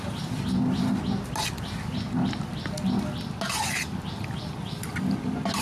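Whole squid being mixed by hand with sauces in a bowl: continuous wet squishing and rubbing, with louder wet slaps or squelches about every two seconds.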